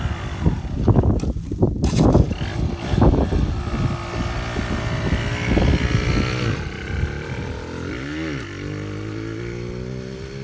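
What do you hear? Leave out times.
Yamaha TDR 125's two-stroke single-cylinder engine revving hard as the motorcycle rides off.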